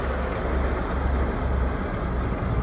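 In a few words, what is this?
rumble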